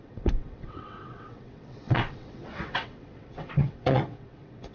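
A handful of soft knocks and clicks from handling the camera and its small tripod over quiet room tone. The loudest come about two and four seconds in.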